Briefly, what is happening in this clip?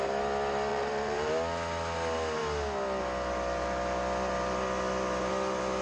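Mini jet boat's engine running hard, its pitch dipping and climbing back several times as the throttle is eased and reopened.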